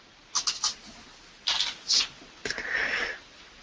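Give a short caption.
Typing on a computer keyboard.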